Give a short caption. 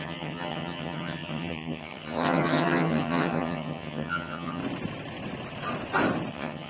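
Diesel engines of a JCB 3DX backhoe loader and John Deere tractors running steadily, with three louder rushing swells.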